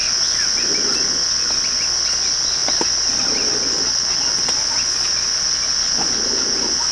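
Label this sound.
insects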